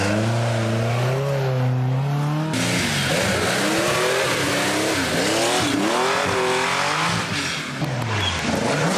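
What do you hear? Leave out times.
Historic rally cars passing one after another at full throttle, their engine notes climbing hard and dropping back again and again as the drivers rev, shift gear and lift, over a steady hiss.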